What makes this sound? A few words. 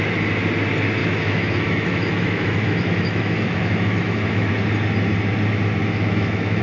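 tractor engine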